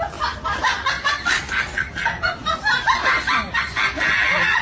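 Laughter in quick, short bursts, several a second, going on throughout.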